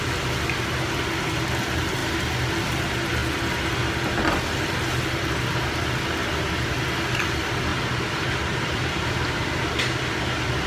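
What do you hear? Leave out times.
Cooking oil heating in a non-stick wok, with a steady hum and faint sizzle throughout. A handful of light, sharp taps of a wooden spatula against the pan are scattered through it.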